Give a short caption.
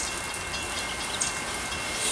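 Wet, rainy ambience with a far-off approaching freight train.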